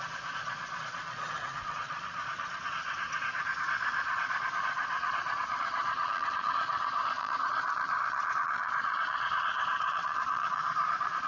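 N-scale model trains running on the layout's track, a steady fast-textured running noise that grows louder through the middle and is loudest as a passenger train rolls close by near the end.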